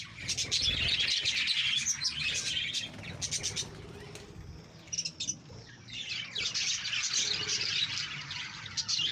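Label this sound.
budgerigar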